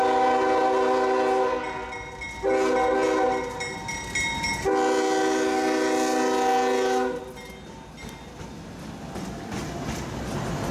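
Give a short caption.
CSX freight locomotive's multi-note air horn sounding five blasts, long, long, long, short, long, ending in the standard long-long-short-long grade-crossing signal.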